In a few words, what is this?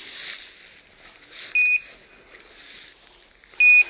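beeper collar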